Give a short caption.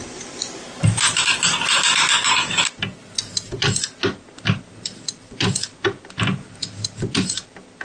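Milling machine quill worked by hand to slot an internal keyway.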